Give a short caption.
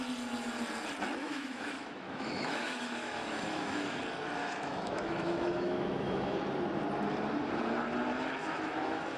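Ferrari 512 BB LM's flat-12 racing engine under hard driving, heard without a break: its note climbs with acceleration and drops sharply several times as it changes gear and sweeps past.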